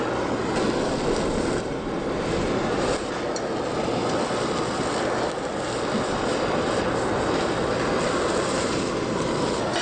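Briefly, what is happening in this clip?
Handheld gas blowtorch burning steadily as it sears pork belly on a steel griddle: a continuous, loud rushing flame noise.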